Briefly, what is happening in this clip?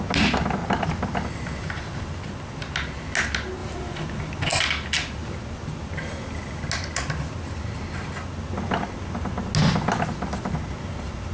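Irregular sharp clicks and taps of small screws and the plastic shell of a Tippmann TiPX paintball pistol being handled on a tabletop during disassembly.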